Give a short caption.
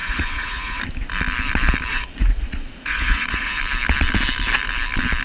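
Large overhead game fishing reel buzzing loudly as line is pulled off it, in several stretches that stop and start again, with scattered knocks from handling the rod and reel.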